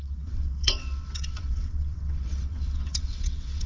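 A few sparse, light metallic clicks of a spanner working a bolt on an engine that is not running, as the bolt is tightened. A low steady rumble underneath.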